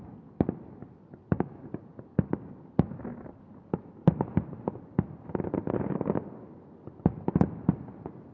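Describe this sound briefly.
Aerial firework shells bursting in a display.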